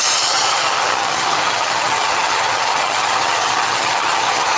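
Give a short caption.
Diesel railcar running on the rails, heard from an open-air deck.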